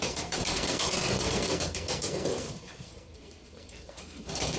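Domestic pigeons flapping their wings in a rapid flurry of flutters lasting about two and a half seconds, then quiet, then another short flurry near the end.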